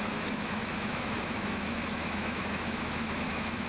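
Steady faint hiss of room tone with a faint low hum, with no other event.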